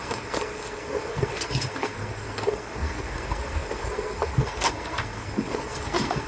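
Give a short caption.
Scattered light clicks and taps of a screwdriver and plastic parts as an electric fan's plastic motor housing is handled and unscrewed.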